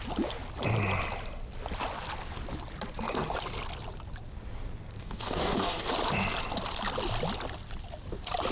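Hooked red drum thrashing and splashing at the water's surface beside a kayak as it is played to the landing net, in irregular bursts of splashing.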